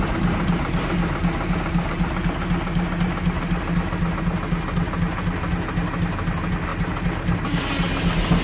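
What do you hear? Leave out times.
Frick 8x10 steam traction engine running steadily while driving a sawmill, with rapid, even exhaust beats and mechanical clatter.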